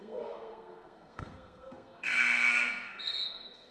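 Gym scoreboard buzzer sounding once for under a second, a harsh tone that is the loudest thing here, with a shorter high steady tone right after it. A single basketball bounce comes about a second before, over voices in the hall.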